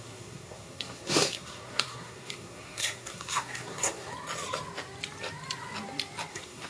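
Person eating close to the microphone: bites and chewing with scattered crunchy clicks, one louder bite about a second in.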